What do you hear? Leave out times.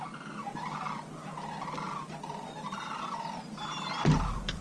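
Chickens calling in a run of short repeated calls, with small birds chirping high above them.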